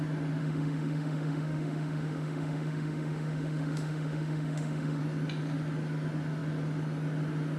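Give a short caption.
A steady low hum, one even tone with a fainter one above it, like a fan or electrical appliance running.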